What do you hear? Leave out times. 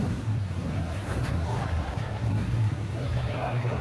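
Motorcycle engine idling with a steady low rumble, with people talking in the background.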